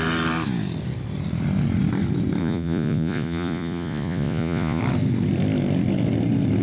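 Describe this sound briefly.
Several pit bike engines, 150–160 cc single-cylinder four-strokes, racing on a dirt track.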